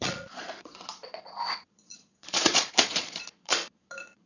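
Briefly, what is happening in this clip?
A run of close-up food-preparation sounds in quick succession: sharp clicks, knocks and crunches.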